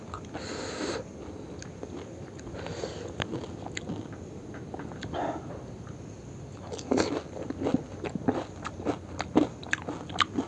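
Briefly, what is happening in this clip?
Eating pani puri: crisp fried puri shells crunching and cracking between the teeth, with wet chewing in between.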